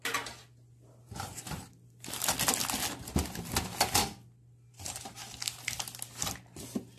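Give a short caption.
Clear plastic wrap on a mini oven's metal baking tray and wire rack crinkling in repeated irregular bursts as the tray is handled.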